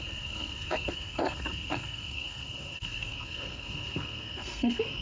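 Newborn piglet giving about four short calls, the loudest near the end, over steady insect chirring from crickets.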